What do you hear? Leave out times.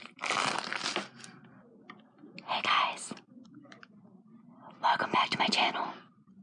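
Clear plastic zip-top bag crinkled and crumpled in the hands close to the microphone, as an impromptu ASMR sound.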